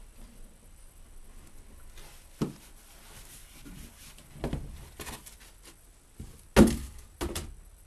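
A cardboard box knocked and set down against a wooden bench: a handful of dull thumps, the loudest about six and a half seconds in, followed quickly by another.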